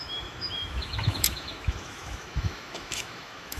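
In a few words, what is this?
bird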